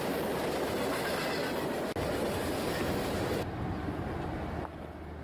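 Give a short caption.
A CSX freight train's multi-note locomotive horn sounds as the lead units pass.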